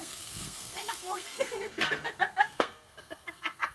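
A woman laughing out loud: a rushing noise at the start gives way to her voice, which breaks into a run of short laughing bursts in the second half that taper off near the end.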